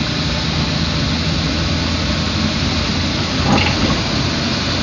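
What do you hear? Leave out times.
Steady engine hum and road noise from a moving vehicle in traffic.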